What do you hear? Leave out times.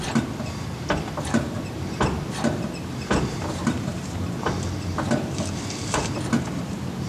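Clutch pedal being pumped to bleed the hydraulic clutch.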